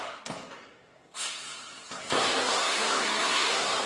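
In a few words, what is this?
power wrench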